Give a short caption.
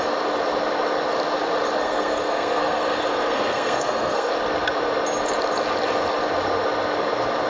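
A 1:15 scale RC suction truck's vacuum fan running steadily with a constant hum and hiss, sucking soil up through its suction pipe.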